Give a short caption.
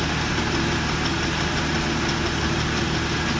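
Claas 8060 combine harvester's engine running steadily at an even level, as a constant low drone with a rushing noise over it, while its unloading auger pours out harvested paddy.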